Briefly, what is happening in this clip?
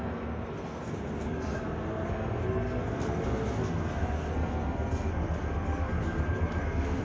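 Inside a Scania Citywide CNG city bus under way: its gas engine and ZF Ecolife automatic gearbox run with a low rumble under steady tyre and road noise, and faint whining tones glide in pitch.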